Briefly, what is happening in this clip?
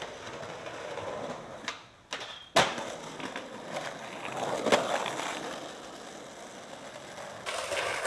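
Skateboard wheels rolling over pavement in long runs, broken by sharp clacks and knocks of the board hitting the ground.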